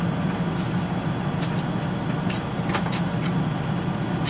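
Eating crab by hand: a handful of short, sharp clicks and cracks from shells being broken and picked apart, over a steady low hum.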